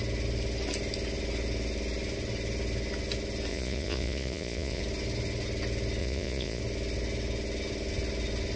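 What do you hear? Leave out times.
Steady low hum of a running electric motor, with a few faint taps now and then.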